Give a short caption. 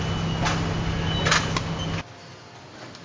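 Car assembly-line factory noise: a steady low machinery hum with scattered short clanks and clicks of hand tools and metal parts.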